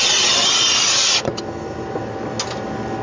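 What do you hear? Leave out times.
Brazing torch flame hissing loudly while copper refrigeration lines on a compressor are brazed.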